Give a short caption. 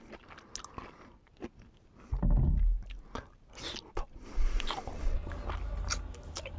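Close-up eating sounds: a person chewing and crunching fried fish and rice eaten by hand, with soft wet smacks and short clicks.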